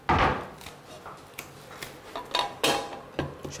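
Pots and dishes handled on a kitchen counter and stove: a dull thump about a third of a second in, then a few sharp clinks, the loudest ringing briefly near three seconds in.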